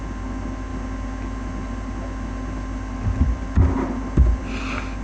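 Steady electrical hum, with a few dull low knocks on the desk a little past halfway as a short message is typed on the computer keyboard.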